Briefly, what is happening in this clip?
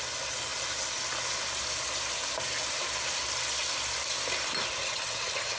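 Chopped chicken with onion and garlic frying in butter in a pot: a steady sizzle with a dozen or so sharp clicks and pops scattered through it, over a low steady hum.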